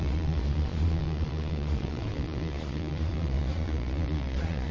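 Steady low rumble of city street traffic, with engine noise and general street hum.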